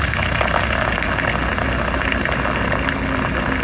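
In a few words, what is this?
milk frother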